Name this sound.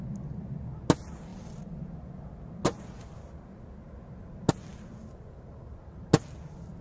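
Roman candle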